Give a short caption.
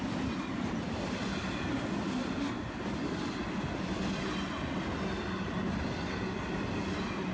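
Intermodal freight cars rolling past close by: a steady, loud rumble and clatter of steel wheels on rail.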